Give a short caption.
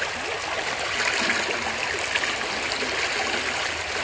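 Steady flow of a small stream, with the clicking ratchet of a fly reel as line is pulled off.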